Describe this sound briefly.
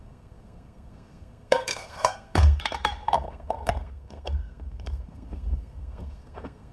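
Close kitchen handling sounds: plastic packaging crinkling and rustling.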